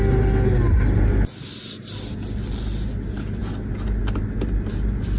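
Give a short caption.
Steady low hum of a car running at idle, with scattered sharp clicks from handling the interior trim.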